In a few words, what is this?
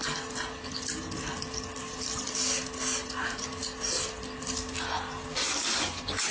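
noodle slurping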